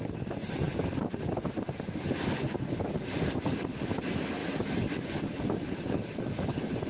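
ER2K electric multiple unit running at speed, heard inside the carriage: a steady rumble of wheels on rails with irregular knocks and clatter throughout.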